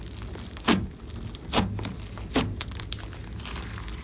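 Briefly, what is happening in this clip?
Glossy slime being squeezed, folded and stretched by hand: irregular sticky crackles and sharp pops.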